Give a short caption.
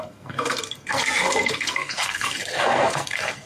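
Wet squishing and trickling as grated coconut is squeezed by hand, coconut milk dripping and splashing through a metal sieve into the pot below, in uneven bursts.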